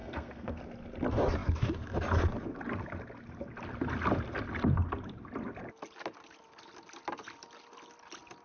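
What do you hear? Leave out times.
Kayak paddling: paddle strokes splashing in the water, with occasional sharp knocks.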